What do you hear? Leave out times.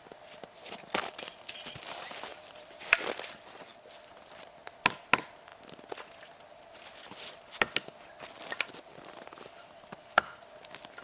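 Axe splitting firewood.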